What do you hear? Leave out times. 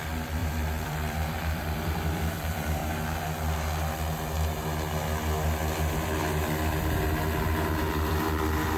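X1400 industrial multirotor drone hovering.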